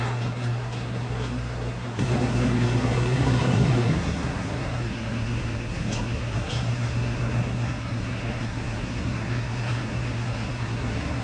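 Jeep engine running at low speed as the Jeep reverses into a garage: a steady low engine note that grows louder about two seconds in for a second or two, then settles back.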